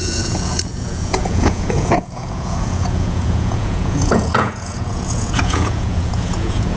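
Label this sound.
metal crucible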